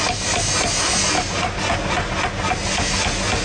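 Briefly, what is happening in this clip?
Power hammer rapidly striking red-hot steel held on its anvil die, drawing out a knife blank, with rapid, steady blows over a steady hum.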